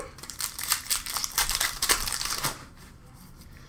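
Crinkling and rustling of a foil trading-card pack and cards being handled for about two and a half seconds, then fainter handling.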